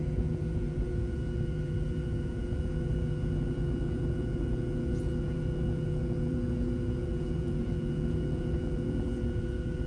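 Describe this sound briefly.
Cabin noise of a Boeing 737 taxiing.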